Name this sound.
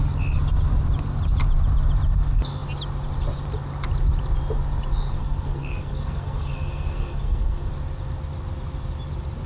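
bird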